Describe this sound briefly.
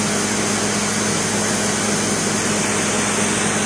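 Kitchen blowtorch being relit after its flame went out.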